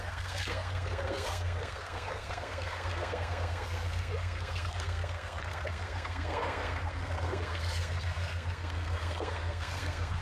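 Shallow, gravel-bottomed trout stream running and babbling steadily, an even rush of water with a low rumble underneath.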